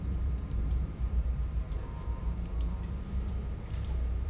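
Steady low hum with a handful of sharp, scattered clicks from someone working a computer.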